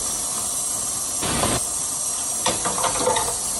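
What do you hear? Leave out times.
Breaded fish frying in oil in a skillet, a steady high sizzle.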